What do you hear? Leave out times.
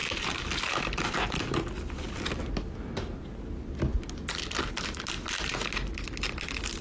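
Plastic cello-pack wrappers of 2020 Panini Mosaic football trading cards crinkling and tearing as they are torn open and handled.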